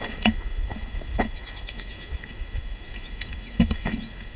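Footsteps on a rocky, gravelly trail: a few irregular sharp crunches and knocks, the loudest about half a second in, with faint bird chirps in the background.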